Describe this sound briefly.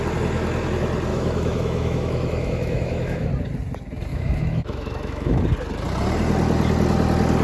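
John Deere 555 crawler loader's diesel engine running steadily while the machine is worked.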